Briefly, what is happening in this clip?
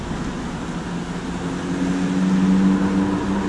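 Rain and wet-road traffic in a parking lot, a steady hiss.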